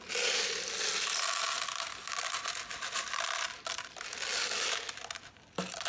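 Whole black peppercorns pouring from a jar into the empty body of a pepper grinder: a steady rattling hiss of small hard grains, with a couple of brief breaks. The pour stops about five and a half seconds in, followed by a knock and some handling.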